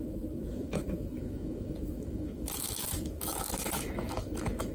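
Plastic freezer bag crinkling in two short bursts near the middle, with a faint click about a second in.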